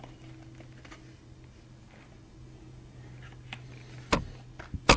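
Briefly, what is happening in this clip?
Scattered clicks and light metallic clinks of a timing belt being fitted by hand around an engine's sprockets and pulleys.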